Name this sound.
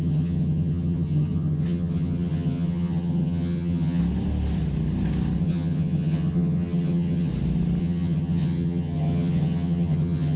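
UTV engine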